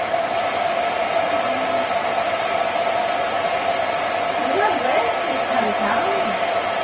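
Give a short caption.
Cine film projector running: a steady whirring hum with a constant mid-pitched tone.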